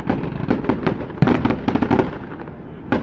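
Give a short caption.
Fireworks display.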